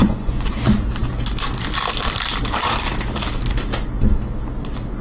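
Trading cards being flipped and slid over one another in the hands, with a few light clicks and a papery rustle about one and a half to two and a half seconds in.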